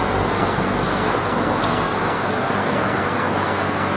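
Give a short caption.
Steady rushing background noise with a faint high-pitched whine running through it; no speech.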